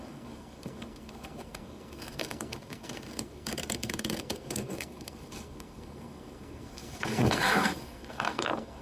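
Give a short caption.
Marking awl point scratching a line into a pine board along the edge of a steel square: light, uneven scratching.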